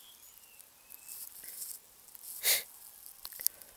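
A quiet pause with a short breathy sniff a little past halfway and a few faint clicks near the end.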